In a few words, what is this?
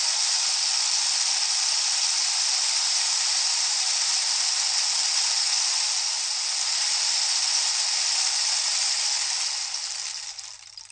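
hiss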